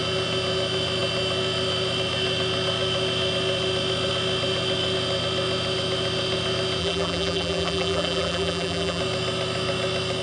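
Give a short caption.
Fujitsu 3.5-inch IDE hard drive spinning: a steady whine and hum of the spindle motor with several held tones.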